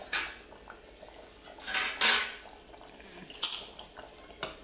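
Metal ladle clanking and scraping against the aluminium pressure-cooker pot while stirring simmering goat-meat curry: about five separate strokes, the loudest a longer scrape about two seconds in.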